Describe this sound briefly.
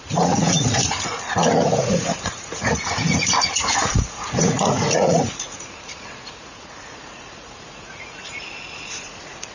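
Dogs growling and barking in two bouts.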